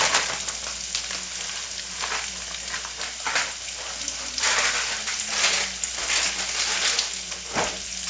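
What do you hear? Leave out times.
Food frying in a pan on the stove, a steady sizzle throughout.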